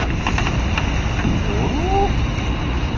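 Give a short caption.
Steady low rumble of wind on the microphone and a small boat on the water.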